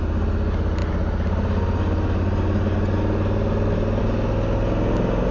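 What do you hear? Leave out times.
Honda Africa Twin 1100's parallel-twin engine running under way.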